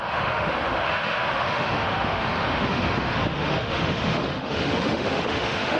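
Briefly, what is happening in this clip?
Airbus A380's four Rolls-Royce Trent 900 jet engines running during the landing rollout.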